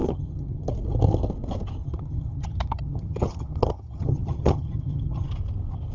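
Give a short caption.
Cardboard box being handled and opened.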